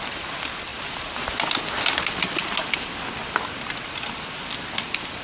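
Mountain bike passing close by: a quick run of sharp clicks and snaps about one and a half seconds in, then a few scattered ticks, over a steady hiss.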